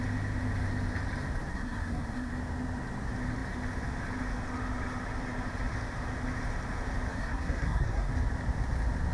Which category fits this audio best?
Soundscapes > Nature